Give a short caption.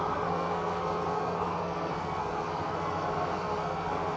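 CSX diesel-electric freight locomotives running as the train moves slowly along the track.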